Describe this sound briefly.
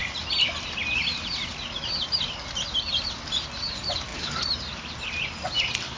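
A brood of Muscovy ducklings peeping continuously, many short high chirps overlapping, over a steady low rumble.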